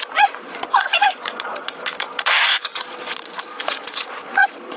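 Tools working the fasteners of a Jeep JL/JT auxiliary battery mount: scattered metallic clicks and clatter, a short dense burst of noise about two and a half seconds in, and a few short high squeaks.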